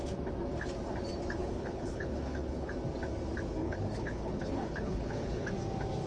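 Tour coach cabin noise on the move: steady engine and road rumble with a low hum, and a regular light ticking about three times a second.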